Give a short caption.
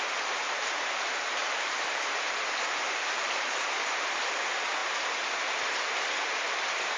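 Heavy rain pouring steadily onto a wet paved yard and garden plants, an even hiss that does not let up.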